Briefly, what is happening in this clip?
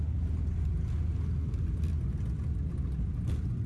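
Steady low rumble of an airliner cabin, the drone of the aircraft's engines and air system.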